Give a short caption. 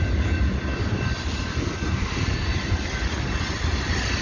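A train rolling past at a rail junction, with a continuous low rumble and a steady high-pitched squeal of steel wheels on the rails.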